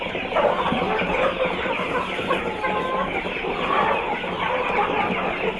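A flock of improved Kienyeji hens clucking, many birds calling at once in a steady overlapping din.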